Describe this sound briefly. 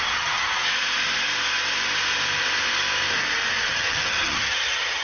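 DeWalt drill with a wood auger bit boring a hole through a timber rail.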